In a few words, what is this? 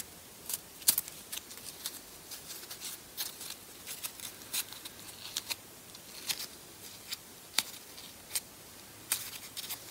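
paper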